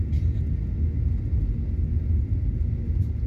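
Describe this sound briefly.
Cabin noise inside a Boeing 737-800 during its takeoff roll and lift-off.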